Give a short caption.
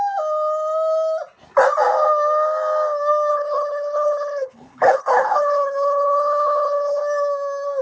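Chesapeake Bay Retriever howling, four long drawn-out howls one after another, each holding a steady pitch with small steps and a wavering finish.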